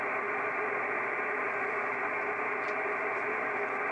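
Steady hiss of 6-metre band noise from a Kenwood TS-680S transceiver receiving on upper sideband at 50.148 MHz, with no station answering the CQ call.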